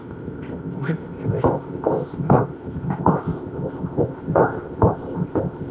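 Pen stylus tapping and stroking on a writing tablet during handwriting: an irregular series of short clicks and knocks.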